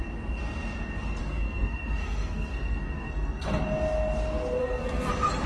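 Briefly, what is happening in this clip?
R68A subway car standing at the platform with a steady low rumble and a thin, steady high whine.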